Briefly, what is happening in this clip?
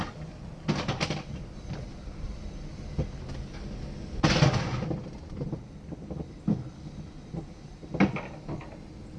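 Bobsled car rolling along its rail track.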